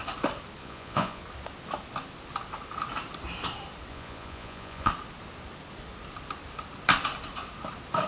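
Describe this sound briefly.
Irregular plastic clicks and knocks as the parts of a Kärcher WD1 wet and dry vacuum are handled and fitted together: its yellow plastic container and motor head, with the machine not running.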